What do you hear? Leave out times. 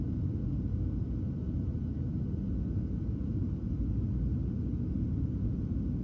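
Steady cabin noise aboard a Boeing 737-700 in flight: a low, even rumble of its CFM56 jet engines and rushing air, with faint steady tones riding above it.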